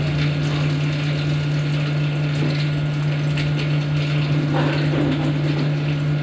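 A steady low electrical hum with faint room noise, and a few faint light clicks.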